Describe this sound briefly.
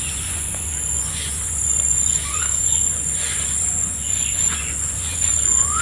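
Steady high-pitched chorus of insects.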